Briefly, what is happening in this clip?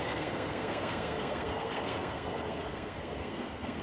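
A Kintetsu 1252-series and 8810-series six-car electric train pulling out of a station. Rising whine as it accelerates, and the wheels clatter over the rail joints.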